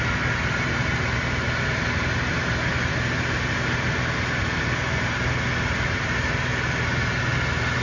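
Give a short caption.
Small aircraft's engine and propeller droning steadily in flight, heard from inside the cockpit, unchanging throughout.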